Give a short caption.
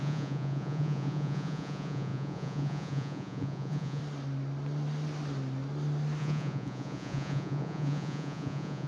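Jet ski engine running at a steady cruising speed, its pitch wavering slightly up and down, with the hiss of water spray thrown up by the wake.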